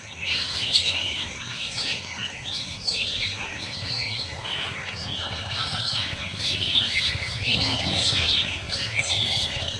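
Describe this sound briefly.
Many small birds chirping and twittering without a break, over a low steady hum.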